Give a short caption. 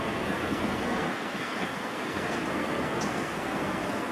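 Steady rushing of water spilling over the edge of a long fountain pool and falling into the basin below.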